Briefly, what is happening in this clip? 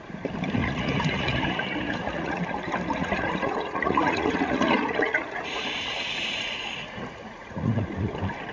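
A scuba diver breathing through a regulator underwater.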